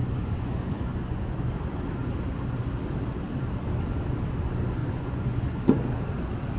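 Steady low engine rumble with a faint hum, heard in the open air, and one short sharp knock about five and a half seconds in.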